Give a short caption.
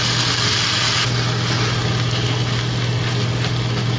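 Ground turkey sizzling in a frying pan with garlic, onion and tomato, broken up and stirred with a wooden spoon. A steady low hum runs underneath.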